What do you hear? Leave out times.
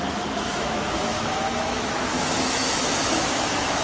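Keikyu 600 series electric train pulling out of an underground station. The motors give a whine that rises in pitch as it gathers speed, over the growing rumble and clatter of wheels on rail.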